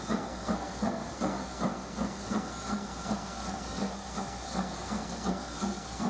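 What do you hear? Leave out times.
BR Standard Class 4MT 2-6-4 tank locomotive under steam, with rhythmic exhaust chuffs over a steady steam hiss. The beats grow louder as the engine and its coaches draw nearer.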